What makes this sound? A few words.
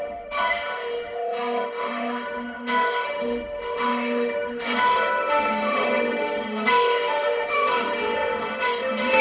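church bell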